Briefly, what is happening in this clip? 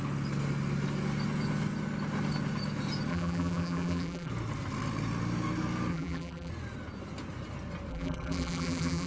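Caterpillar 955K crawler loader's diesel engine running under throttle as the machine is driven on its tracks.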